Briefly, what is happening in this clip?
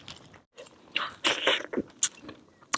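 Irregular clicks, smacks and scrapes of people eating with their hands: cooked mutton pieces being pulled apart on a steel plate and chewed.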